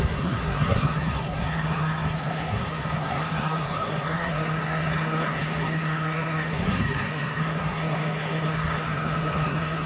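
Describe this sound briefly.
2017 John Deere 8345RT track tractor's diesel engine running as the tractor creeps along.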